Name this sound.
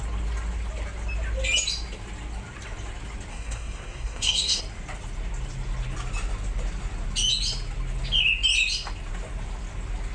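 bird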